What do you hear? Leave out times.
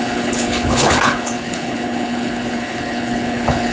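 Steady electrical machine hum, with a handful of sharp knocks and clinks of metal tools on the cylinder head.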